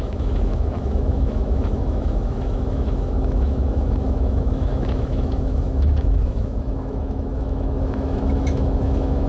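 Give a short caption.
Steady low engine and road rumble with a constant hum, heard from inside a bus cruising on a highway, with a few faint light rattles.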